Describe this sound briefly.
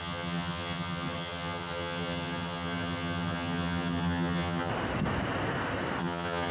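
Night insects trilling.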